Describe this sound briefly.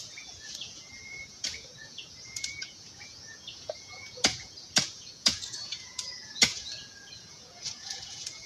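Scattered sharp knocks, cracks and rustling of bamboo stems being cut and handled in a thicket.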